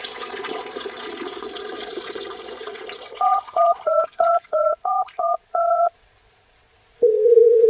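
Phone keypad touch-tones (DTMF) as a number of about ten digits is dialled in quick beeps, followed after a short pause by a steady ringing tone on the line as the call connects. A faint rushing noise comes before the dialling.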